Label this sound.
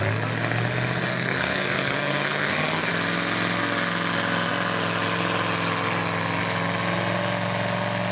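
tractor engine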